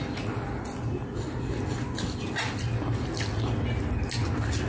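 Wet, squishy clicks of fingers mashing and mixing rice with lentil dal on a plate, several scattered clicks with one sharper one a little past halfway, over a steady low hum.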